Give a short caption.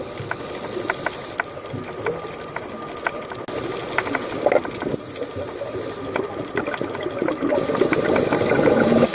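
Underwater sound picked up through a camera housing.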